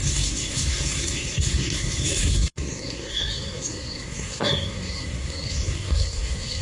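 Insects chirping: short high chirps repeating about twice a second. Before them, about two and a half seconds in, there is a sudden cut from a soft noisy background with a few faint knocks.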